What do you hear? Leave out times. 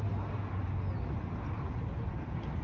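Distant city traffic.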